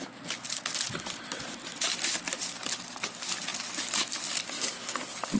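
Crinkling and crackling of a plastic snack pack and dry roasted seaweed sheets being handled, with a brief falling voice sound right at the end.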